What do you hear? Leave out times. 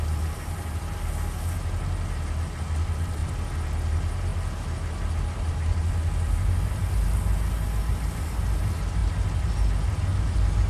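Loaded freight train approaching behind a GP40-2W diesel locomotive: a low engine and rail rumble that grows steadily louder.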